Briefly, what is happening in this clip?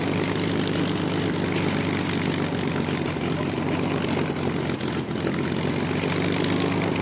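Supermarine Spitfire Mk IX's Rolls-Royce Merlin V12 running steadily on the ground after start-up, propeller turning.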